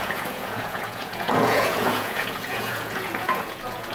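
Chicken and bottle-gourd curry simmering in an aluminium pot while a spatula stirs and scrapes through it, louder about one and a half seconds in; a sharp knock of the spatula on the pot at the very end.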